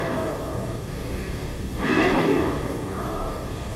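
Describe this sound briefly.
A man's slow, soft breathing while he holds a wheel-pose backbend.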